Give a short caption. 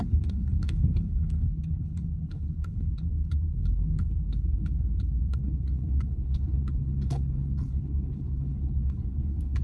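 Car cabin noise while driving: a steady low rumble of engine and tyres. Over it.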